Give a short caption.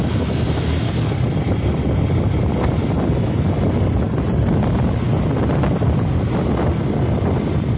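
Small motorcycle engine running under way, with wind and road noise on the microphone.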